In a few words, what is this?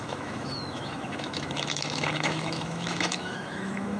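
engine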